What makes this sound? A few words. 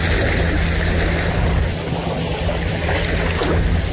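ocean waves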